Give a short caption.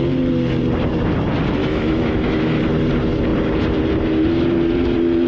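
An off-road vehicle's engine running under steady throttle.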